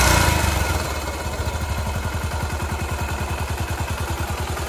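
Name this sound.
motorcycle engine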